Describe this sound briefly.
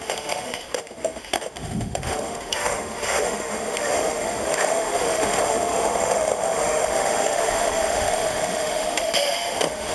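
Skateboard wheels rolling steadily over smooth concrete.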